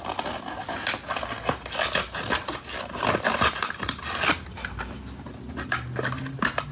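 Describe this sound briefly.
Plastic blister of a Hot Wheels carded diecast being peeled and torn from its cardboard backing by hand.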